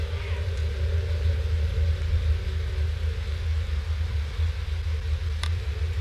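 Rain on an outdoor nest webcam's microphone: a steady low rumble and hiss, with two sharp ticks of drops striking it in the second half.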